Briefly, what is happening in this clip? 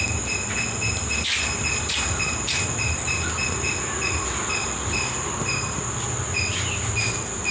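Outdoor insect chorus: a fast, even pulsing trill and a steady high-pitched whine, with a low hum beneath.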